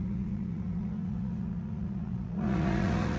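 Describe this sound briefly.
Straight-piped, catless Dodge Charger Scat Pack's 392 (6.4-litre) HEMI V8, heard from inside the cabin. It cruises steadily.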